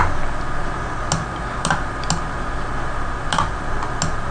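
Scattered clicks of a computer mouse and keyboard, about six spread over a few seconds, sharp and faint.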